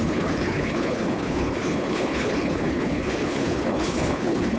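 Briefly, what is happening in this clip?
Freight train cars rolling past: steel wheels rumbling steadily along the rails.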